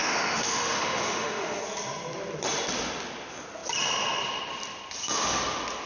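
Badminton rackets hitting a shuttlecock in a rally: four sharp hits a second or two apart, each echoing in a large hall.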